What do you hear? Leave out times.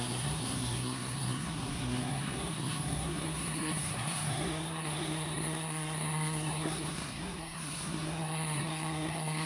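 AGROTK H15 mini excavator's engine running steadily while the machine is driven on its tracks and the boom is worked.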